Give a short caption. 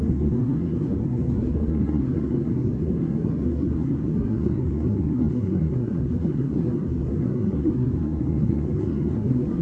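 Steady, deep cabin noise of a Boeing 737-800 climbing after takeoff: its CFM56-7B turbofan engines and the rushing airflow, heard from a window seat over the wing.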